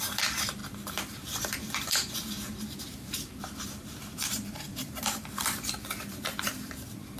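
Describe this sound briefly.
Origami paper being folded and creased by hand: faint, irregular crinkles and crisp little clicks, with a few sharper snaps.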